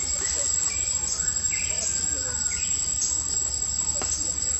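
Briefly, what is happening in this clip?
Steady high, continuous buzz of an insect chorus in the forest.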